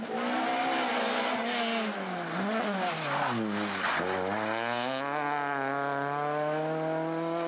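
Peugeot 206 rally car engine coming off the throttle and dropping in pitch as it brakes into a corner, with a short blip about a third of the way in. Past the middle it pulls hard, the pitch rising steadily as it accelerates away.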